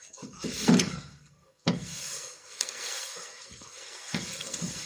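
Metal knocks and scraping as a car's rear drum brake assembly, its four mounting bolts removed, is worked loose and pulled off the rear arm. The loudest knock comes about a second in, with more near two seconds and between four and five seconds.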